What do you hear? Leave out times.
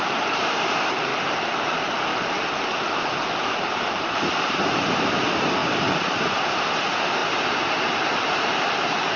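River water pouring over a low weir: a steady, unbroken rushing.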